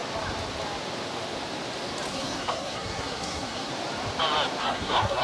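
Steady hum of a large indoor sports hall, then near the end a burst of loud, high-pitched shouting voices lasting about a second and a half.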